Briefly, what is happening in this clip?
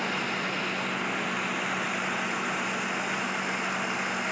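Wood chipper driven by an electric motor, running steadily: an even, loud mechanical whirr with a constant low hum beneath it.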